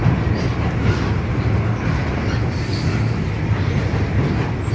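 Freight train of tank cars rolling across a steel truss railroad bridge: a steady low rumble.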